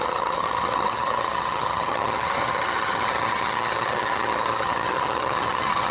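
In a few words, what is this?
milling machine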